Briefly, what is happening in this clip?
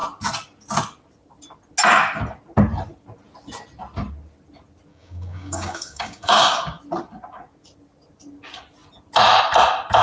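Knife chopping red bunching onion on a wooden cutting board.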